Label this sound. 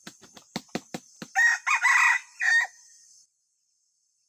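rooster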